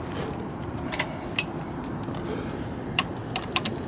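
The 1961 Harley-Davidson XLCH Sportster's ironhead V-twin running steadily at idle, with a few light metallic clicks as the clutch lever is handled.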